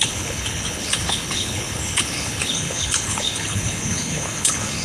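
Close chewing of raw green papaya: five short, sharp, crisp crunches or mouth clicks, about one a second. A steady high insect drone runs underneath.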